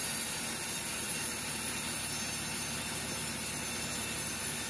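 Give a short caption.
Band sawmill blade cutting a teak log.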